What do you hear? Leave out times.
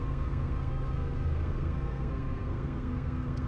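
Small gasoline engine of a Graco line striper running steadily.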